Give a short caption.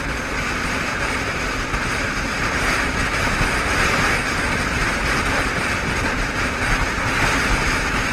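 Motorcycle cruising at steady dual-carriageway speed: a constant rush of wind over the microphone mixed with road and engine noise, with no change in pace.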